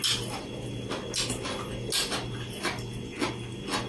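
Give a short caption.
Close eating sounds of a man chewing deep-fried pork rib and salad.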